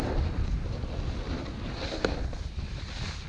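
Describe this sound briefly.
Wind buffeting an action camera's microphone during a fast snowboard descent, with the board's scrape over packed snow swelling and fading as it turns.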